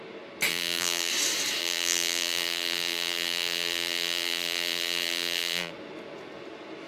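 TIG welding arc making a spot weld on two overlapping sheet-steel plates at about 90 amps, with the torch cup pressed down on the plates: a steady hiss that starts suddenly about half a second in and cuts off about five seconds later.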